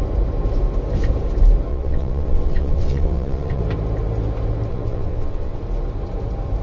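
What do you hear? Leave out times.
Neoplan Tourliner coach's diesel engine and road noise heard from inside the passenger cabin while it drives: a steady low rumble whose engine note shifts a few times, with occasional knocks and rattles.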